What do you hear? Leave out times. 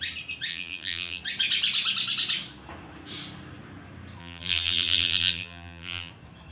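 Caged long-tailed shrike (cendet) singing in several fast, chattering phrases of high notes, with short pauses between them.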